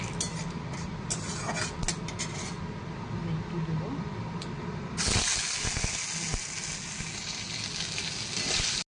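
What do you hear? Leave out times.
Metal spatula scraping and tapping in a kadai of hot oil where bay leaf, dried red chilli and panch phoron are frying for a tadka.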